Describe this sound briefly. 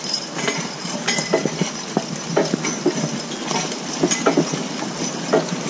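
Hooves of a pair of Percheron draft horses walking on a wet dirt trail, with the metal hardware of their harness clinking along with the steps.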